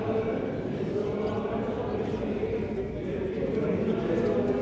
During the 3rd part of the orthodox celebration, the Liturgy of the Faithful. The church is absolutely completely full ! People are moving everywhere, entering, going out, lighting candles, discussing, phoning, singing, pushing me, and praying. The orthodox mass in Armenia is a strong experience !
Gyumri, Armenia, September 2018